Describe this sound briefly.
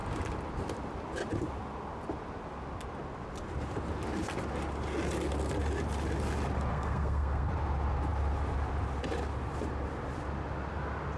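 Cardboard packing box of a metal garden shed being opened and its metal parts handled: a few sharp knocks and clinks.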